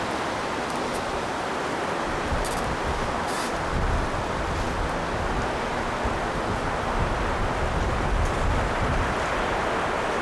Merrick Park, Bournemouth, UK - Merrick Park ambient wind in trees
20 September 2012, 10:59